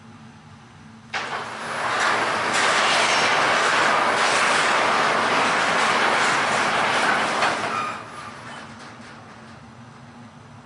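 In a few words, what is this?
garage door opener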